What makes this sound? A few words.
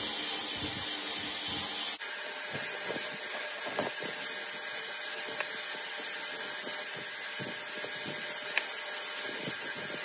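background hiss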